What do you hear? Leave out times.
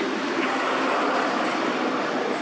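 Outdoor background of road traffic.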